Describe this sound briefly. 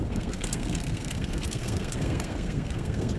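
Mountain bike riding over a dirt forest trail: a loud, steady rumble of wind buffeting the action camera's microphone and tyre noise, with frequent clicks and rattles from the bike over bumps.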